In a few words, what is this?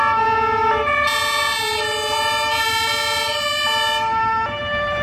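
fire engine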